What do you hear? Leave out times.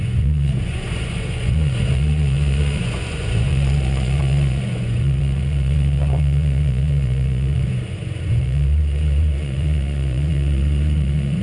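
4x4 truck engine under the hood, close up, running at a steady low drone.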